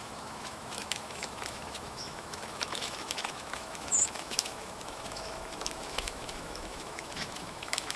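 Birds foraging on the ground in dry litter: scattered light ticks and rustles of pecking and hopping. There is one brief high chirp about four seconds in.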